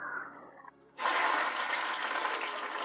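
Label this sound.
frying oil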